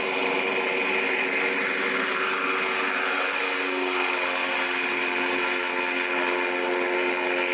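Engine and propeller of a home-built propeller-driven ice cart, running steadily at speed on the ice. The pitch of the drone shifts about three seconds in. Heard played back through a monitor's speaker.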